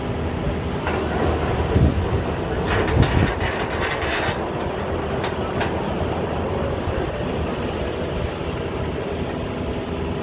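Truck-mounted borewell drilling rig running steadily with a low rumble, with a few louder knocks about one and a half and two and a half seconds in as the crew handles the drill pipe.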